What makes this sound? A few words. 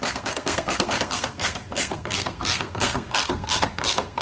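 ratchet wrench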